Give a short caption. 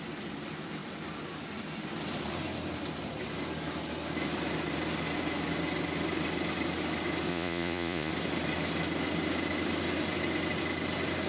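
PAZ-32053 bus heard from inside the cabin, its engine and road noise running steadily while it drives.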